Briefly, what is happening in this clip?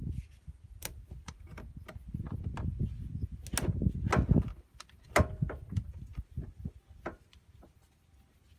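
A screwdriver and gloved hands working on a scooter carburetor: scattered sharp metal clicks and light knocks.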